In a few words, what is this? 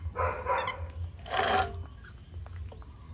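monkey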